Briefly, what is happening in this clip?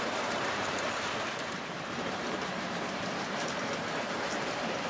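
Model railway trains running on the layout track: a steady rumble of small wheels and motors.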